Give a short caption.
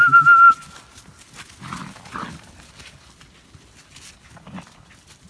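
Dogs at play vocalizing.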